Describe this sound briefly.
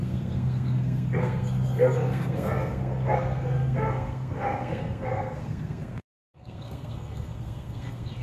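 Dogs barking in short, rapid runs over a steady low hum.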